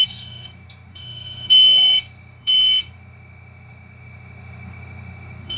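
Kidde combination smoke and carbon monoxide alarm sounding its self-test: loud, high-pitched half-second beeps about a second apart that stop about three seconds in. Near the end a quicker run of short beeps begins, the alarm moving on to the carbon monoxide part of the test.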